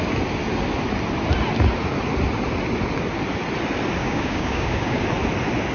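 Ocean surf washing in over the sand and breaking nearby, a steady rushing wash of water, with a few low gusts of wind on the microphone about a second in.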